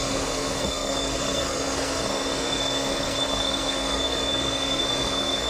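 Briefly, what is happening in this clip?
Magtron magnetic-base drill running steadily as it drills steel plate, with a constant high whine and screech.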